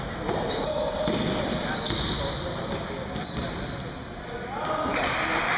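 Basketball bouncing on a hardwood gym floor during a game, with scattered sharp impacts, high sneaker squeaks and indistinct voices echoing around the hall.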